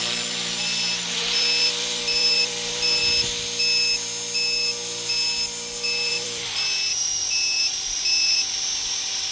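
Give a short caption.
Electric RC helicopter (T-Rex 450 clone) running, a steady motor whine and rotor hum.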